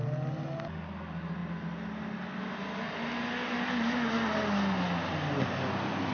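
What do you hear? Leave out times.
Toyota Celica's four-cylinder engine being driven hard, its pitch rising under acceleration and falling away as it slows, several times over. Its sound swells as the car comes close and fades as it moves off.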